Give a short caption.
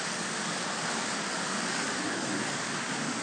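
Heavy rain pouring down steadily, a dense even hiss.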